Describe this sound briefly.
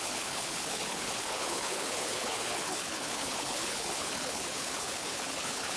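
Steady rush of running water, like a stream or waterfall.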